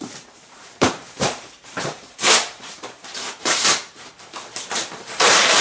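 Cardboard shipping boxes being handled and opened: several short rustles and knocks of flaps and lids, then a longer, louder scraping rustle of cardboard near the end.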